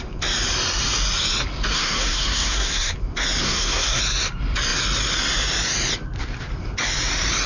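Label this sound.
spray can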